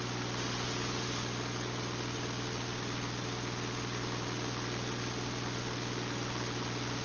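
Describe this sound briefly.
UL Power UL520iS air-cooled flat-six aircraft engine running steadily at high power, about 2400 rpm, in a ground run-up, with a loud rush of propeller wash.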